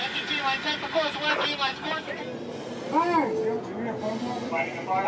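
Crew voices calling out over a steady background hiss.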